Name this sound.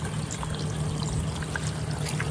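water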